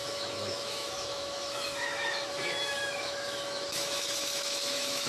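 Arc welding on a steel fence: the arc crackles in short stretches, the loudest a little past halfway, over a steady hum.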